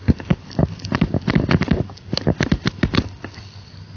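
Stylus tapping and scratching on a tablet screen during handwriting: a quick, irregular run of clicks that stops a little past three seconds in.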